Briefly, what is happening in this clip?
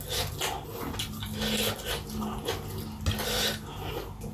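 Close-miked eating sounds.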